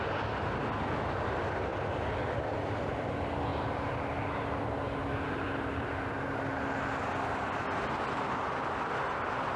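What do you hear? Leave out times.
Jet airliner's engines at takeoff power: a steady jet roar that slowly fades as the plane climbs away, with a faint engine hum dropping slightly in pitch.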